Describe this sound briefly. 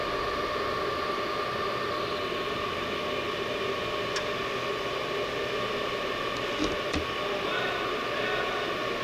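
Steady hum and hiss holding several fixed tones, heard from a go-kart sitting still on an indoor kart track.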